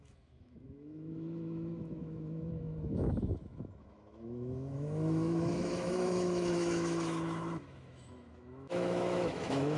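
Can-Am Maverick X3 Turbo RR's three-cylinder turbo engine revving as the side-by-side drives through dirt turns, its note climbing and falling with the throttle, with a brief rush of noise about three seconds in. Near the end the sound switches abruptly to the engine at high revs heard from inside the cab.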